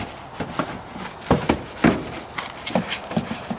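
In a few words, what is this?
wash mitt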